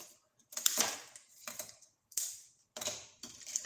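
A sheet of caramelised almond brittle, set hard and cooled, being snapped apart by hand. It gives a series of crisp cracks and crackles, about six in four seconds.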